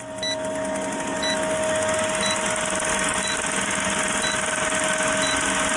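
Film projector running, with a fast, even mechanical clatter over a steady hum, fading in over the first two seconds. A short high beep sounds about once a second, in time with a film-leader countdown.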